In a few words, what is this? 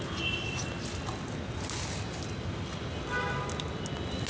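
clicks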